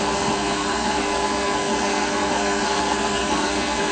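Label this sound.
lathe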